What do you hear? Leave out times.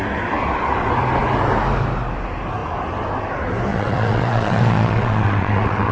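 City street traffic: several cars pass one after another, each a swell of tyre and engine noise that rises and fades.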